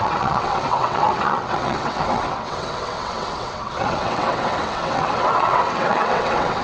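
Handheld electric stick mixer running steadily, churning thin cake batter in a plastic bowl, its level wavering a little as it is moved through the batter.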